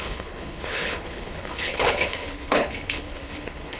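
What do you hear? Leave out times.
Scattered knocks, scrapes and crunches of debris and old objects in a cluttered room.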